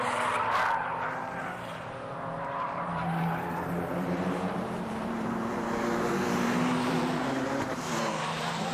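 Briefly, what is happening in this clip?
Exhaust and engine sound of several sports cars driven hard through a circuit corner one after another. The cars overlap, and their engine notes fall and rise again and again as each slows and accelerates away.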